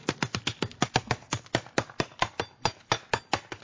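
Machete chopping a dry stick of firewood into small pieces: a rapid, even run of sharp blows, about six a second.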